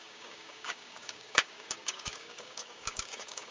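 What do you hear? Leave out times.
Scattered light knocks and clicks of wooden blocks and a glue bottle handled on a wooden workbench.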